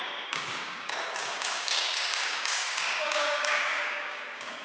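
Basketball play on a hard sports-hall court: an irregular string of taps and thuds from the ball and players' feet, echoing in the hall. It dies down toward the end.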